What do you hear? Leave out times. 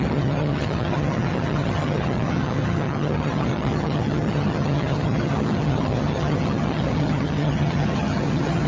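Storm wind and rough sea surf together, a steady rushing noise, with wind buffeting the microphone.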